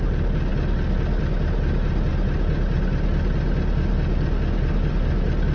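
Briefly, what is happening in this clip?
A 1997 Isuzu Cubic KC-LV380L city bus's diesel engine idling steadily while the bus stands, heard from inside the cabin as an even low drone.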